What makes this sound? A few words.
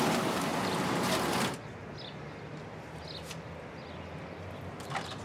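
car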